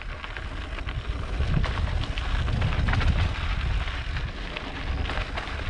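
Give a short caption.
Wind rumbling on the microphone of a moving mountain bike, with the tyres crunching and the bike rattling over a rocky dirt trail as a steady run of small clicks and crackle.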